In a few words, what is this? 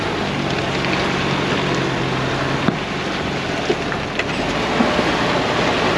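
SUV engine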